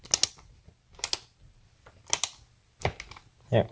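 Ratcheting screwdriver clicking in short bursts about once a second as a screw is turned in by hand.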